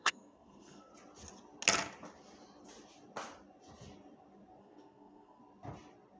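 Kitchen handling noises: a few sharp knocks and clicks of things being picked up and set down, two close together at the start, the loudest about one and a half seconds in, and quieter ones later.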